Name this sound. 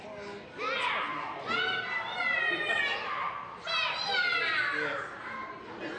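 children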